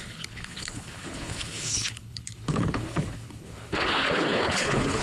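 Water churning and splashing around a pedal-drive kayak as it is moved, much louder from about four seconds in, with a few short pitched creaks.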